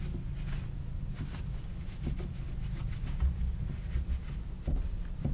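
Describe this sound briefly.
A rag rubbing and wiping the inside of a metal airsoft gearbox shell half to clean it, a run of short scratchy swipes.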